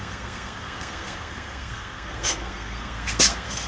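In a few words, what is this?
breathing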